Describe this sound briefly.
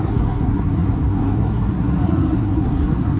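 Ford 2014 Coyote 5.0 L V8 in a 1967 Ford F100 pickup cruising at a steady speed, engine drone and road noise heard from inside the cab at an even pitch.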